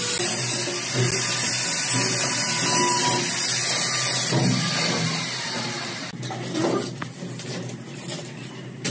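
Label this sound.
pouring cement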